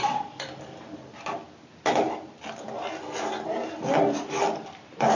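Slotted spatula stirring soup in an aluminium pot, scraping and rubbing against the pot's bottom and sides in uneven strokes that grow louder from about two seconds in.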